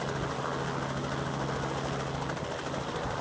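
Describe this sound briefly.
Robinson R44 helicopter's rotor and piston engine running as it comes in, hovers low and settles onto the helipad.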